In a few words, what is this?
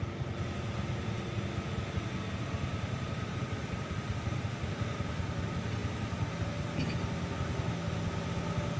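truck engine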